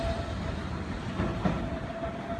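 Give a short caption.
Keihan 13000 series electric train pulling out.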